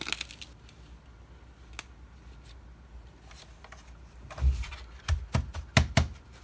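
Handling noises in a quiet room: a few clicks and rustles, then a cluster of dull thumps about four and a half to five and a half seconds in. No vacuum motor is running.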